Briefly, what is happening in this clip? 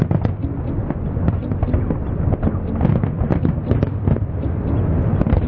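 Fireworks display: a dense, continuous run of sharp crackles and pops from bursting shells, over a steady low rumble.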